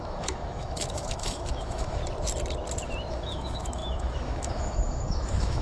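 Wind buffeting the microphone in a steady low rumble, with scattered small clicks as the rod, reel and lure are handled. A faint bird call warbles for a second or two near the middle.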